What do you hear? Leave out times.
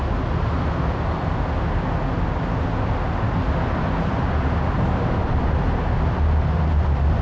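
Steady low rumbling background noise of a workshop, with no distinct tool strikes or knocks.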